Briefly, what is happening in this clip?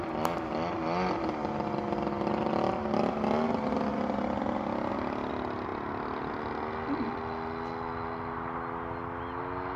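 Engine of a radio-controlled model biplane flying aerobatics, its note rising and falling in pitch as the plane manoeuvres.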